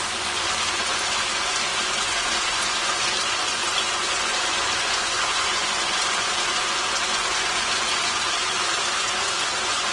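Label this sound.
frying pan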